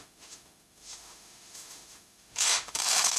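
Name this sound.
plastic packaging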